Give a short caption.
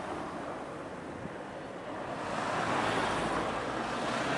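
Road vehicles passing close by.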